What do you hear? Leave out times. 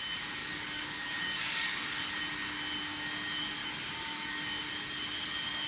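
Steady industrial noise of a running induction heating line for stainless steel bars: a constant hiss with several high, steady whines over it and a low hum that comes and goes.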